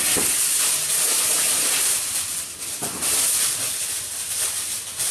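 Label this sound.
foil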